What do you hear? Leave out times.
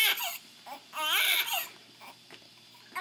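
Newborn baby crying, minutes after birth: three short wailing cries, the last one harsher.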